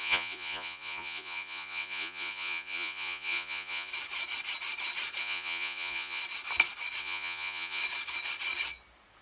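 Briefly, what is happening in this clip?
Long aluminium fret-leveling beam faced with 320-grit sandpaper, rubbed back and forth along the EVO gold fret wire of a guitar neck to level the frets.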